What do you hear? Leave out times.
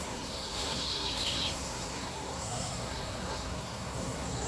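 Woodland birds singing short whistled phrases over faint outdoor background noise.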